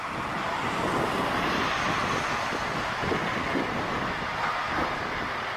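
Steady outdoor background noise, an even rumbling hiss with no clear bird calls.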